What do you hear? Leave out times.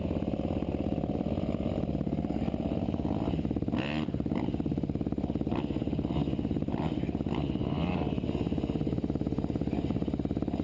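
Husqvarna enduro bike's single-cylinder four-stroke engine running at low, changing revs while ridden along rough singletrack, its pitch rising and falling with the throttle. A few short knocks from the bike over rough ground.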